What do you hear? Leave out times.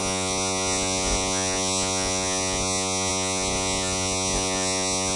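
Steady electrical hum with hiss, unchanging throughout: the recording system of a sewer inspection camera, with no other sound.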